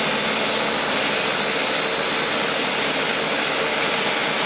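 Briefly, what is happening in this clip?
Countertop blender running steadily at speed, a motor hum over the churning of spinach, garlic, Parmesan and milk as they are puréed into a smooth pesto.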